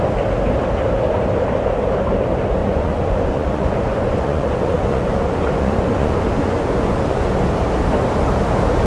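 Steady wind rushing over the microphone, with a low rumble.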